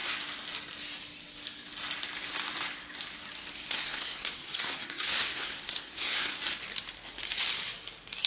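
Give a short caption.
Hands scooping and stuffing crisp sun-dried preserved radish greens (meigancai) into plastic bags: irregular dry rustling and crackling of the leaves with plastic bag crinkling.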